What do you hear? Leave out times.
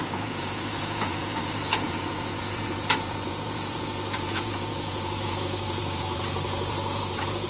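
JCB 3DX backhoe loader's diesel engine running steadily under load while the backhoe bucket digs and scoops soil.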